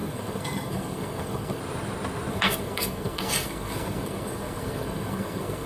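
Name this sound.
knife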